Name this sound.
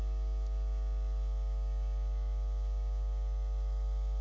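mains hum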